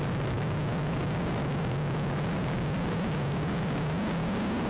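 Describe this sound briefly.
A motor vehicle's engine running at speed, its hum wavering slowly up and down, under a loud, steady rushing of wind and road noise.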